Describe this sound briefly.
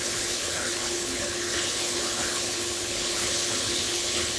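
Steady sizzling hiss from a pot of vegetables cooking on a gas hob as they are stirred with a spatula, with a faint steady hum underneath.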